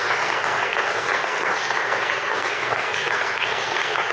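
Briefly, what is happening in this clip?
Congregation applauding: many hands clapping together without a break.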